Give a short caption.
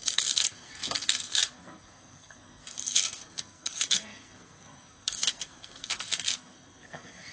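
Crisp, short cutting snaps as green vegetable stalks are sliced through with a curved sickle-like hand blade, about ten strokes at uneven intervals.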